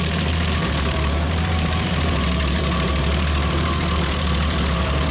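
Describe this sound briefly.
Rayco RG50 stump grinder running under load as its toothed cutter wheel grinds into a pine stump: a steady engine tone under a dense hiss of chipping wood, its pitch wavering slightly as the wheel sweeps through the cut.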